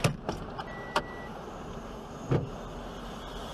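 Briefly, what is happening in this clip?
A car running on the road, heard from inside the cabin.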